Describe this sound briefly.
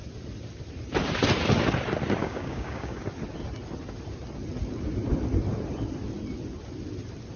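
Steady rain with low rolling thunder.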